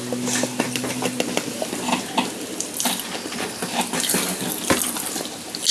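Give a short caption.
Popping candy crackling in closed mouths: faint, scattered tiny pops and clicks.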